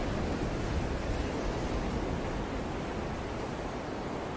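Wind blowing across the camera microphone: a steady rushing noise with an uneven low rumble from the gusts.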